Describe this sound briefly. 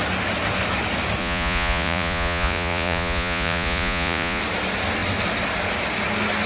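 HO-scale model trains running on the layout: a steady whirr of the locomotive motors and the rolling of wheels on the track, with a low hum underneath.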